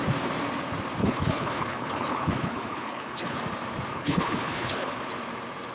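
Work truck's engine running at low speed as it tows a heavy trailer load, fading as it moves away. Several knocks and clanks from the rig come through, with a brief hiss about four seconds in.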